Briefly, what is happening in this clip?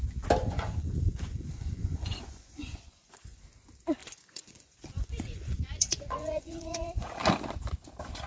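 Short calls from children over the scattered knocks and shuffles of a donkey's hooves on stony ground, with a plastic feed sack rustling as feed is tipped into a metal bowl.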